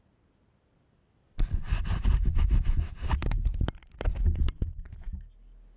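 Close handling noise: rustling, scraping and knocking right at the microphone. It starts abruptly about one and a half seconds in, after silence, and dies away near the end.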